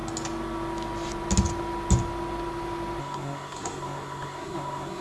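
A few scattered keystrokes and clicks on a computer keyboard and mouse, with two duller knocks about half a second apart near the middle, over a steady hum.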